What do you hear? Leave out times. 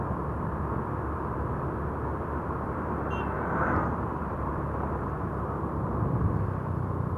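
Small Yamaha motor scooter running at a steady riding speed, engine and road noise droning evenly, with a couple of brief swells along the way.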